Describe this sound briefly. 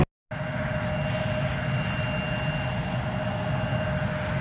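A single-engine propeller plane at full power on its takeoff run and climb-out, growing louder as it comes toward the listener.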